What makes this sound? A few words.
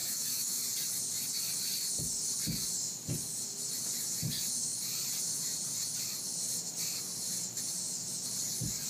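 yo-yo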